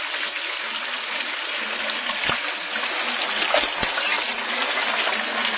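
Hot oil bubbling and sizzling around a whole turkey just lowered into a deep-fryer pot: a steady crackling hiss with a few sharp pops.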